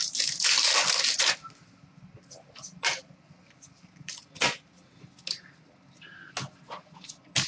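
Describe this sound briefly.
Plastic shrink wrap being cut and torn off a trading-card box, and a foil card pack torn open and its wrapper crinkled. The sound comes in irregular bursts of crackling and rustling.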